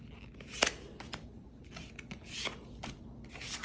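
Pokémon trading cards being handled and flicked through in the hands: a series of short, dry card snaps and rustles, the sharpest about a second in.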